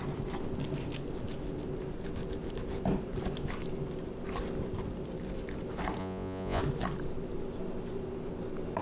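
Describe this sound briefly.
Hand food preparation in a restaurant kitchen: crinkling and rustling with scattered clicks and knocks.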